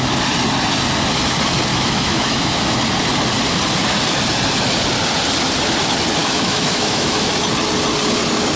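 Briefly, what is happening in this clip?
Case IH 2166 Axial-Flow combine harvesting corn at close range: its diesel engine and threshing machinery run steadily and loudly, a dense mechanical din with a steady low hum and a higher steady whine in it.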